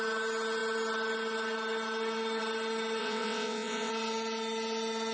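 Five-axis machining center milling a casting with a D200 disc (T-slot) milling cutter: a loud, steady machining whine holding several fixed pitches.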